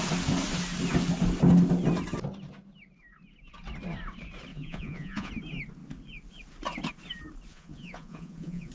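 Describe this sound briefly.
Domestic chickens clucking on and off.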